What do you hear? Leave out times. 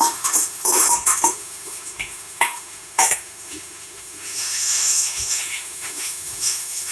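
Metal utensils knocking and scraping against a steel kadai.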